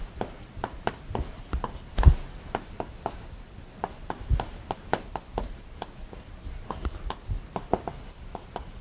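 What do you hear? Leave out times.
Chalk writing on a blackboard: an irregular run of quick taps and scratches as words are written, with a few louder knocks.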